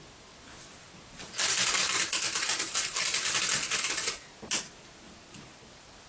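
Fast typing on a laptop keyboard: a quick flurry of keystrokes lasting about three seconds, then one last single key press.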